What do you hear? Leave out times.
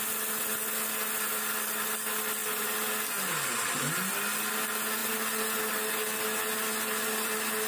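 Electric mixer-grinder running loudly, grinding rice into flour.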